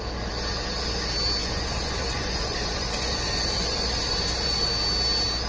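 Thin, steady high-pitched whine from an induction hob heating an enamelled pan, over the faint hiss of simmering cream sauce. The whine is louder through the middle and drops away near the end, followed by two light clicks.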